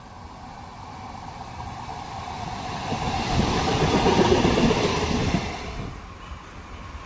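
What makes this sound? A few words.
tram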